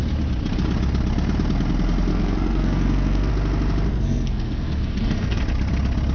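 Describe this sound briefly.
Loader tractor's engine running steadily as the tractor drives, easing briefly a few times.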